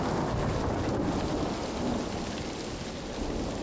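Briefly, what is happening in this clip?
Thunder with rain.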